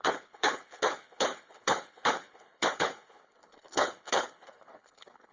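Handgun fired rapidly, about ten shots in quick pairs over some four seconds, then a lull of faint small noises near the end.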